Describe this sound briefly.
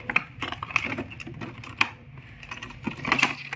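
Cardboard toy box and its plastic packaging being handled and opened, giving irregular crinkles, taps and clicks as a diecast toy car is slid out.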